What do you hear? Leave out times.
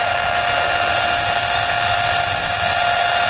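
Steady receiver hiss with a steady tone and its overtones running through it, the audio of a radio receiver fed by an RX2 noise bridge.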